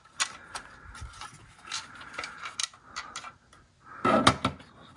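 Light plastic clicks and taps as the lamp cover of a Panasonic PT-AE8000 projector is handled and offered up to the lamp compartment. A louder cluster of knocks comes about four seconds in.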